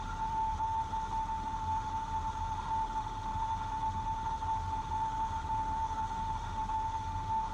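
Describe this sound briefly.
Cessna 150J's Continental O-200 four-cylinder engine and propeller running steadily, heard inside the small cockpit as a low rumble with a steady high whine on top.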